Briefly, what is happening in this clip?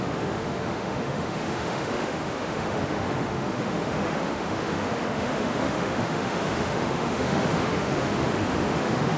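Ocean surf breaking and washing onto the beach: a steady rush of water that swells and eases slowly.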